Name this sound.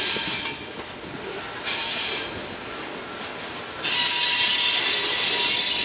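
freight train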